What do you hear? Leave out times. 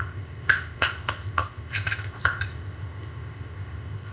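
A metal knife and a wooden spoon clinking and scraping against a glass baking dish as a cheese-topped bake is cut and served.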